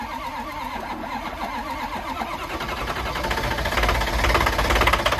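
Starter cranking a cold Ford Power Stroke diesel with ether in the intake. The cranking turns louder and heavier over the last two seconds, then stops suddenly.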